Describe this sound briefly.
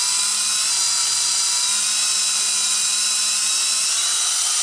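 Cordless drill running with a 5/16-inch bit, boring through a clear plastic GoPro Hero2 camera housing.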